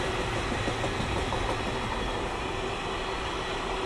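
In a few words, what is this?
freight train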